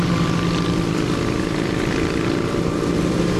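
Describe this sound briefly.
Motorcycle engine running at road speed under wind and road noise. Its note rises slowly a few times as the bike accelerates along the curves.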